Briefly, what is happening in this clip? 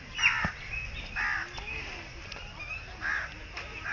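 Birds calling.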